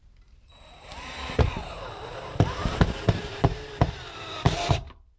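Power drill driving a screw through a resin shed wall into the floor base, locking the wall in place. The motor whine starts about half a second in and rises and falls in pitch, with a string of sharp clicks in its second half. It stops about four and a half seconds in.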